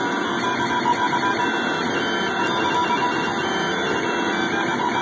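SeeMeCNC Orion delta 3D printer running a print: its stepper motors give a steady whine with a few held tones over a constant mechanical hiss.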